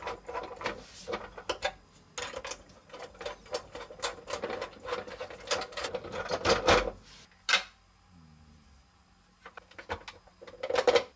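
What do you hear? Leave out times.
Hard plastic toy parts being handled and pressed together.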